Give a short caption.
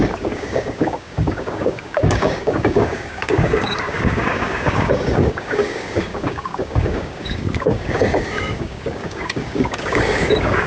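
Small boat at sea.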